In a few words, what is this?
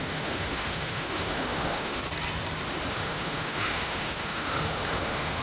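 ambience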